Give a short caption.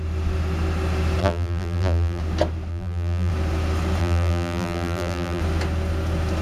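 Caterpillar long-reach tracked excavator running steadily, its engine hum carrying steady whining tones, with scattered knocks as the bucket works mud and debris in shallow water.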